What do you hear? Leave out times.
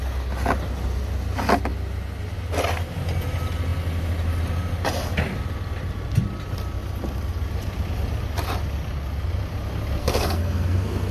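The diesel engine of a Caterpillar 420F backhoe loader running under load, with a low steady rumble, while a reversing alarm beeps in runs of evenly spaced beeps.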